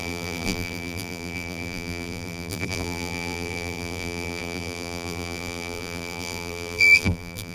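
Car power window motor running steadily as it lowers the door glass, driven through a newly wired five-terminal up/down switch. A short squeal and a thump come about seven seconds in.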